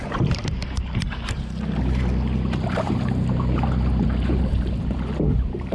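Paddle strokes splashing water beside a plastic sit-on-top kayak, with a few sharp knocks. The loudest knocks come under half a second in and again near the end.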